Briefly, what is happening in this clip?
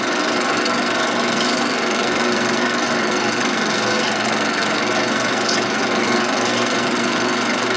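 Film projector running steadily, a constant mechanical hum and whir at an even pitch.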